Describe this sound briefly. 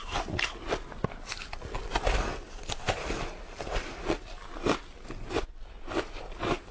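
Close-miked biting and chewing of a block of frozen slushie ice coated in matcha powder: a dense, irregular run of crisp crunches and cracks.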